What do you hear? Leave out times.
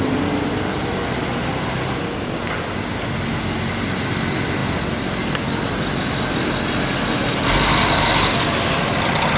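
Diesel engine of a large three-axle intercity coach drawing near and driving past.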